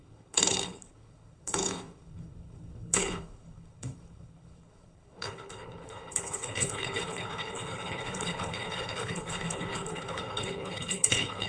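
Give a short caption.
Glass marbles set one by one into a carved wooden marble-run track, each landing with a sharp click against the wood and the other marbles.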